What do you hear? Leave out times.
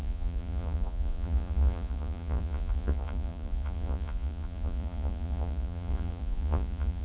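Car interior sound picked up by a dashcam's built-in microphone while driving slowly: a steady low engine and road rumble with a constant hum, and frequent small clicks and rattles.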